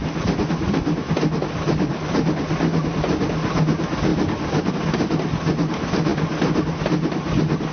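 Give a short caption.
LB&SCR E4 class 0-6-2 tank engine working hard, heard from the leading coach: a steady run of rapid exhaust beats over the rumble and clatter of the train's wheels on the rails.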